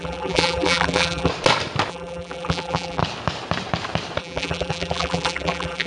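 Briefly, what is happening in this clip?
Paintball markers firing.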